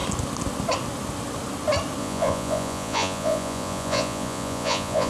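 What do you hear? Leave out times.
Domestic tabby cat chattering at a bird.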